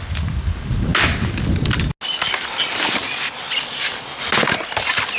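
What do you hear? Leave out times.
Hatchet chopping into dry wood.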